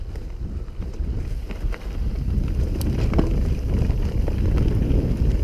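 Wind buffeting the microphone of a fast-descending mountain bike, mixed with the rumble of its tyres on a rough dirt trail and a few sharp knocks and rattles from the bike over bumps. The rushing noise grows louder as speed builds.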